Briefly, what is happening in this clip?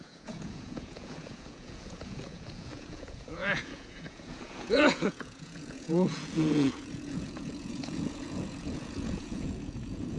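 Mountain bike ridden over a loose sandy dirt track.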